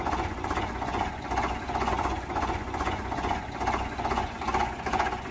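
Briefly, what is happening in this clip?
Tractor engine sound running with a steady, rhythmic chug, laid over a toy tractor pulling a trolley.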